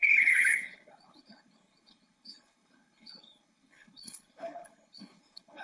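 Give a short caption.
Yellow-vented bulbul (trucukan) singing.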